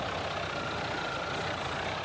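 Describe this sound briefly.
A car engine running steadily, fading in slowly and growing louder.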